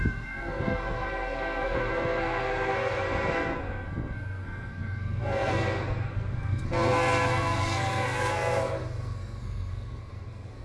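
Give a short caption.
Freight train's diesel locomotive horn sounding a chord in long blasts.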